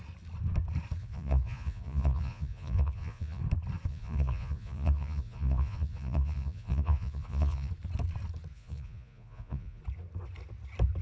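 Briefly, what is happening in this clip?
Strong wind buffeting the microphone, a loud gusting rumble, over choppy water slapping and splashing against a kayak's hull.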